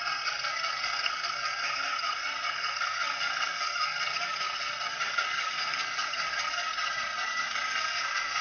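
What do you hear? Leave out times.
N scale Rapido GMD-1a diesel locomotive's DCC sound decoder playing a diesel engine sound through its tiny speaker, thin and without bass, over the rattle of the model running on the track.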